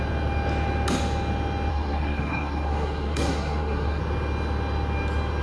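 Lexus GS350's 3.5-litre V6 idling: a steady low hum with a few thin steady tones above it. Three short clicks come about two seconds apart.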